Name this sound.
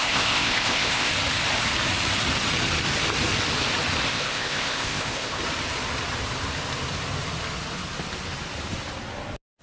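rain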